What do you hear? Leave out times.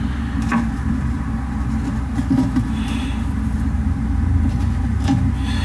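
About five short, sharp clicks and knocks, spread out and the last the loudest, over a steady low hum, while a bearded dragon feeds on dubia roaches from a plastic dish.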